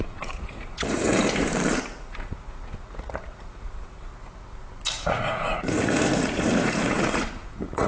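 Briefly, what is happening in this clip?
Slurping cold kongguksu broth and noodles straight from a metal bowl, with small mouth clicks and swallows between two long slurps.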